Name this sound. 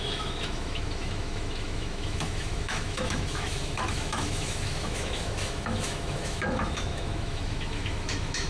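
wok cooking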